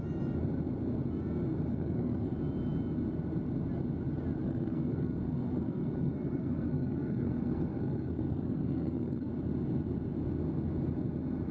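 Steady cabin noise in a Boeing 737-900ER airliner seated over the wing: the low, even roar of its CFM56-7B turbofan engines and the airflow over the fuselage, with a faint high whine above it.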